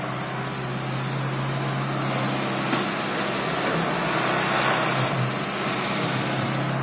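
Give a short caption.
Mini excavator's diesel engine running steadily with a constant low hum while the machine works its hydraulic arm, scooping silt out of a canal.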